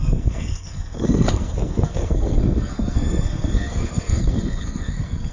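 Vaterra Glamis RC buggy's electric motor whining, rising and falling in pitch as it speeds up and slows down over the dirt, over a low rumble of tyres and wind.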